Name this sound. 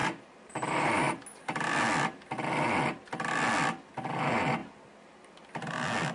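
stepper motor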